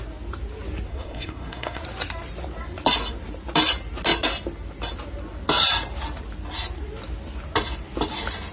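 A metal spoon scraping and clinking against a stainless steel plate as pasta is scooped up, in a string of short scrapes that are loudest about three to six seconds in.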